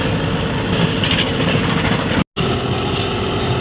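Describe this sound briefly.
Field audio of a steady engine running under a background of people's voices.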